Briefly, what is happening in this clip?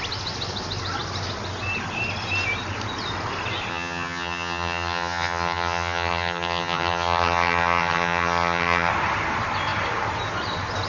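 Birds singing, with repeated short chirps and fast trills, over a steady low hum.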